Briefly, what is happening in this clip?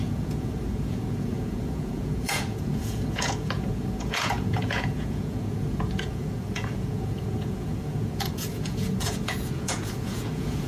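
Scattered sharp clicks and knocks as a tripod's legs and clamps are folded.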